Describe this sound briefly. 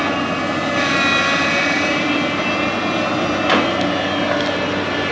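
JCB tracked excavator working: its diesel engine runs steadily under load, with a whine that rises and falls in pitch as the boom and bucket move. Three sharp knocks stand out over the engine.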